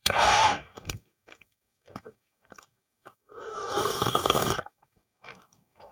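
Close-miked chewing of a chocolate bar with whole hazelnuts and almonds: small wet mouth clicks, with a louder burst shortly after the start and a longer one of about a second past the middle.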